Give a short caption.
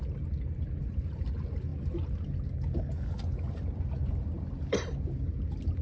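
Steady low rumble of wind and water lapping against a small boat's hull at sea.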